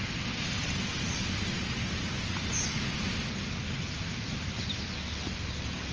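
Outdoor background noise: a steady hiss with an unsteady low rumble, and a few faint, short, high bird chirps about a second and a half, two and a half and four and a half seconds in.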